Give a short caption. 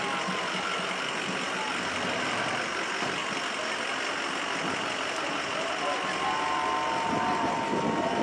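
A pickup truck's engine runs at a slow parade crawl while towing a float, under indistinct crowd voices.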